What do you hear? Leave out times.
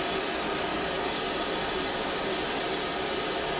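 Gas soldering torch burning with a steady rushing hiss as its flame heats a steel joint for silver soldering.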